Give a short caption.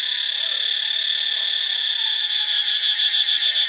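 Cicadas singing.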